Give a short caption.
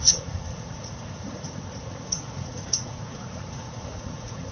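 Light, scattered clicks and taps of small craft tools and plastic applicators against a board, about eight in all at irregular intervals, over a steady low room hum.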